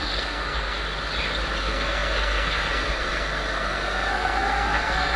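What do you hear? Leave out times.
Rental go-kart engine running at racing speed, its pitch rising and falling as the kart goes through the corners.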